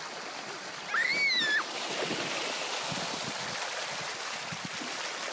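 Water rushing and splashing, with one high child's squeal that rises and falls about half a second in. After that the splashing goes on, rougher and a little louder.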